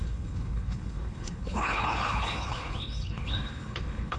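PCV valve squeaking and scraping in its rubber grommet as it is worked out of the valve cover with pliers, for about two seconds starting near the middle, with a few light clicks.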